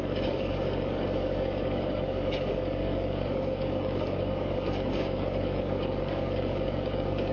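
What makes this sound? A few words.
tractor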